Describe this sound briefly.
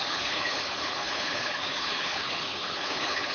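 Cars of a manifest freight train rolling past at trackside. Their steel wheels run on the rails with a loud, steady rolling noise.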